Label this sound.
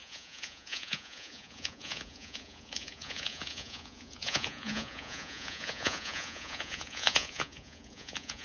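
bubble wrap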